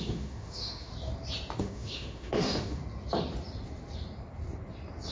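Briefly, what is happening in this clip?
Small birds chirping now and then in short calls.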